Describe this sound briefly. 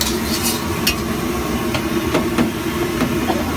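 A metal spatula scrapes and stirs egg masala sizzling in a steel wok.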